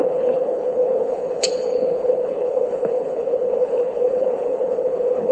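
A faint, steady held tone, with one brief high tick about one and a half seconds in.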